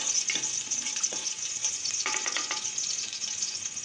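Crushed garlic sizzling in oil and ghee in an aluminium pressure cooker, with a wooden spatula scraping and knocking against the pot several times before the stirring stops about two and a half seconds in.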